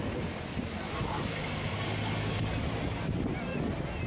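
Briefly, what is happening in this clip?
Wind rumbling on the camera's microphone, with the chatter of a crowd of people behind it.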